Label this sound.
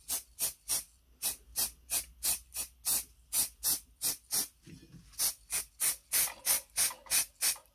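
spray paint can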